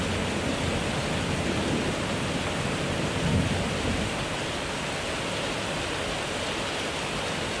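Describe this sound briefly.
Thunderstorm cloudburst.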